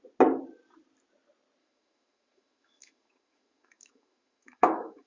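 Mouth sounds of someone tasting bourbon: two short smacks, about half a second and nearly five seconds in, with a few faint clicks between.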